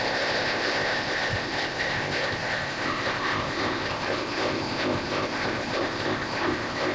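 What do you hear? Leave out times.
Countertop blender motor running steadily at speed, grinding raw carrots, blanched almonds and dates in milk into a smooth puree.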